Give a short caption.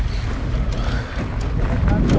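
Mountain bike riding over a rough dirt trail, heard from a handlebar-mounted camera: a steady rumble of wind on the microphone and tyres on the ground, with frequent sharp clicks and rattles from the bike over stones.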